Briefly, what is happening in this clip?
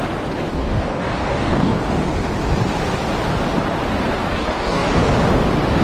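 Ocean surf washing up a sandy beach close to the microphone, rising and falling with each wave, with wind buffeting the microphone.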